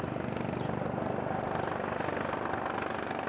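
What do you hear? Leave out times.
Airbus AS365 N3 Dauphin helicopter coming in to land: its twin turbine engines, main rotor and Fenestron tail rotor run with a steady rapid rotor beat and a turbine whine. It grows gradually louder as it approaches.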